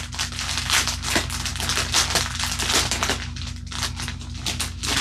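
Clear plastic bags of diamond-painting drills crinkling as they are handled, in a run of irregular crackles and rustles.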